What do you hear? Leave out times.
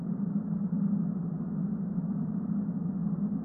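A steady low rumbling drone, muffled, with no beat and no change in pitch.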